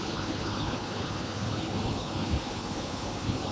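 Steady outdoor ambience: an even hiss with a few faint, short high chirps.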